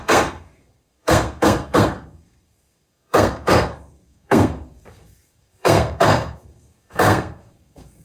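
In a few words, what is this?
hatchet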